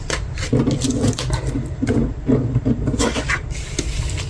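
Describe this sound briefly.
Paper and card pieces (photocards, a sticker sheet, a folded poster) being slid and shuffled by hand across a wooden tabletop: soft irregular rubbing and scraping with light taps.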